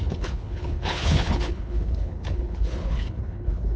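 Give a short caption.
Live Asian swamp eels writhing and slithering in a plastic basin with a little water, stirred by a hand: scattered wet clicks and squelches.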